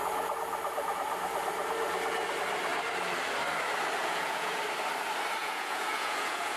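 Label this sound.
diesel locomotive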